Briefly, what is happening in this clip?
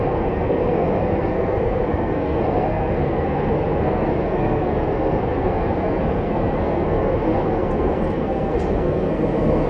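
Running noise of a Tokyu 5050 series electric train, heard inside the car in a tunnel.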